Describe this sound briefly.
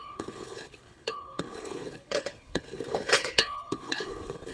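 Long-handled metal spoon stirring bread and hot milk in a metal cooking pot: wet swishing broken by irregular knocks and scrapes of the spoon against the pot, each clink ringing briefly.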